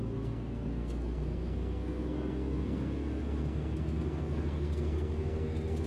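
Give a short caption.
Volvo Olympian double-decker bus's diesel engine heard from inside the passenger saloon as the bus pulls away and accelerates, its note climbing.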